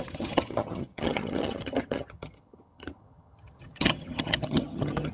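Handling noise from the phone being held and moved close to the deck: irregular scrapes, clicks and rustles in three bunches, with a quieter stretch in the middle.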